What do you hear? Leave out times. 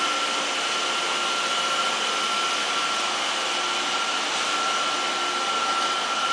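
PVC foam board extrusion line running.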